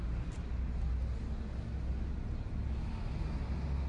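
Steady outdoor background noise, a low rumble with a hiss over it, and a single sharp click about three quarters of half a second in.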